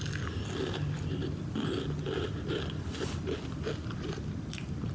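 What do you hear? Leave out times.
A person chewing and biting food close to the microphone, with irregular wet crunches.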